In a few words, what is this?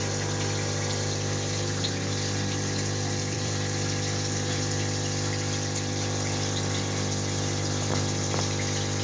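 aquarium pump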